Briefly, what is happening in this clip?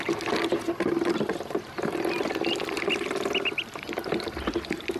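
Ducklings dabbling and pecking at a small dish of water and feed: a steady run of quick wet clicks and taps.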